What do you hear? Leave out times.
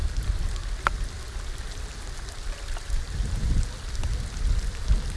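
Steady rain falling, with individual drops ticking sharply close to the microphone now and then. A fluctuating low rumble runs underneath and is the loudest part.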